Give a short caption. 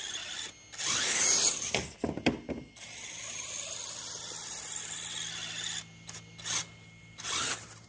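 RC rock crawler's electric motor and gears whining.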